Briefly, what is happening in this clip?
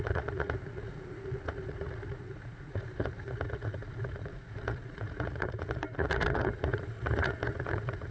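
Old car driving: its engine running steadily under wind buffeting on a microphone mounted outside the car.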